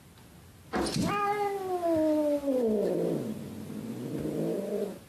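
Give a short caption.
Domestic cat giving a long drawn-out yowl, a threat call at a rival cat.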